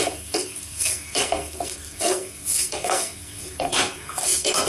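Flat steel spatula scraping and tapping against a kadai while stirring a dry crumb mixture, in quick irregular strokes, with a sharper clack about four seconds in.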